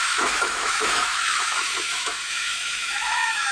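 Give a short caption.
Oil sizzling in an iron kadai as food fries, with a metal ladle scraping and clicking against the pan while vegetables are stirred.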